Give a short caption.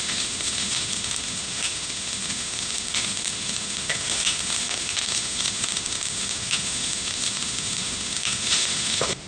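Pork belly (samgyeopsal) sizzling on a round grill pan, a steady frying hiss with frequent sharp crackles and pops of spitting fat.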